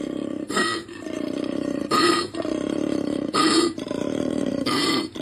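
Koala bellowing: a low, rough, rapidly pulsing drone on each in-breath, broken four times by a louder belch-like grunt about every second and a half.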